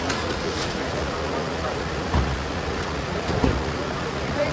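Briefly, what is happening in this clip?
Murmur of voices around a vehicle, with a steady low vehicle rumble underneath. Sharp knocks and clicks break through.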